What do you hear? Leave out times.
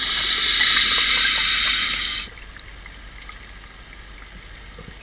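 Scuba diver breathing through a regulator underwater, slow and regular.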